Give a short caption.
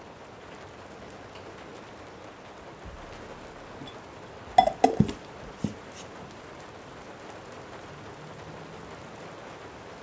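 Steady rain falling, a soft even hiss. A few sharp knocks break through it.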